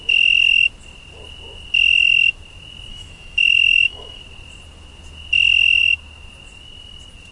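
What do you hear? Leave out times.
Crickets chirping: a steady high-pitched trill runs throughout.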